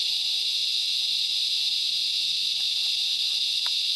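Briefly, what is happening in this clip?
Dense chorus of insects in the woods at dusk, a steady high-pitched buzz with no break.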